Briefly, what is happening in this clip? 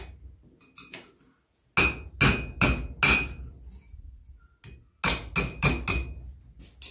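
Hand hammer striking a red-hot iron bar on an anvil, bending it into a curve over the horn.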